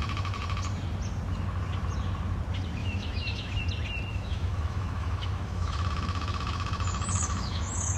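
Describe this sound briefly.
Several songbirds singing in a backyard.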